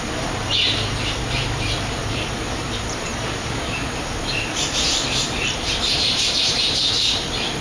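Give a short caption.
Purple sunbird at its nest giving high, thin chirps.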